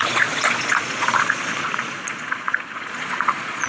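An Audi estate car pulling away over a wet, slushy road: tyre hiss with small splashes that fades as it drives off.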